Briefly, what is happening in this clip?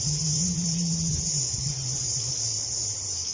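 Steady high-pitched chirring of an insect chorus such as crickets, over a low wavering hum.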